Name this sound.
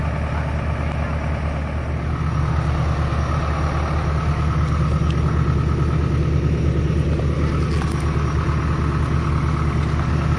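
tractor engine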